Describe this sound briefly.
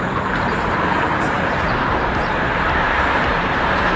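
Road traffic noise.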